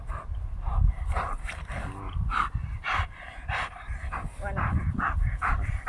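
A dog panting hard in quick, irregular breaths as it grips a bite sleeve in its mouth.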